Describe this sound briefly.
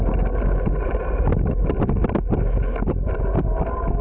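Riding noise from a moving bicycle: wind rushing over the camera microphone as a loud, steady low rumble, with frequent small knocks and rattles from the bike rolling over the pavement.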